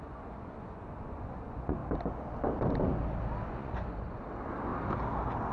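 A handful of sharp knocks and clunks, about two to three seconds in, at a white panel van's sliding side door as it is opened. A steady low background rumble runs underneath.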